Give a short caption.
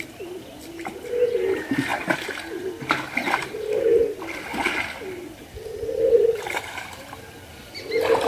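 Water sloshing and splashing with each step of a person wading through a shallow pond.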